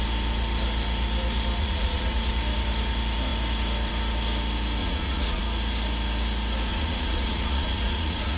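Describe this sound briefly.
A steady machine hum with several constant tones, unchanging in level throughout.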